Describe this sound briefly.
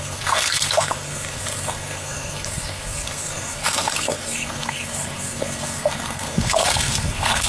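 Hands and legs sloshing and splashing in shallow muddy water while groping for fish, in short irregular spells of splashing with quieter gaps between.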